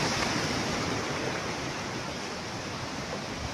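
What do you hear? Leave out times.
Waterfall cascading over rock ledges.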